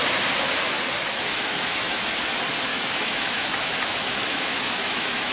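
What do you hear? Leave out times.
Steady rush of water from a rocky stream tumbling over small cascades, an even hiss.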